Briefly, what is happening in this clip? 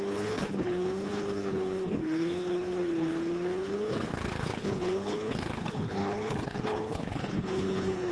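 Supercharged Holden Commodore's engine revving hard through a burnout while the rear tyres spin.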